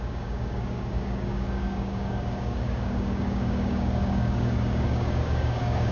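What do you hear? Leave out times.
Ship engine-room machinery running: a steady hum with several held tones.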